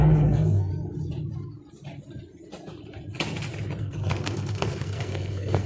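Car engine running at the street: a loud low rumble at first that eases within about two seconds, then a steady low hum, with scattered light clicks.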